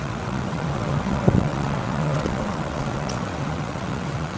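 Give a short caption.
Steady low hum of an idling vehicle engine.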